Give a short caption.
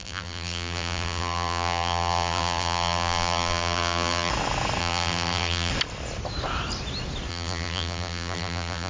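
Outdoor ambience with birds chirping over the faint, steady rumble of a distant electric multiple unit local train running past.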